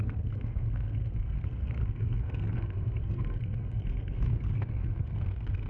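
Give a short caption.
Bicycle riding heard from a handlebar-mounted camera: steady wind buffeting on the microphone and tyres rolling.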